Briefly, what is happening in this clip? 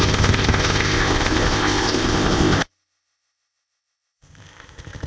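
Low-flying Apache attack helicopters passing.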